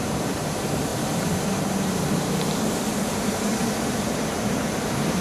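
Hubsan H501M quadcopter's propellers buzzing steadily as it flies a circle around the operator, a low hum that wavers slightly over an even hiss.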